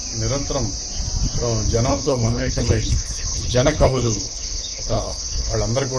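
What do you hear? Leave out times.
A man talking in Telugu over a steady, high-pitched drone of insects.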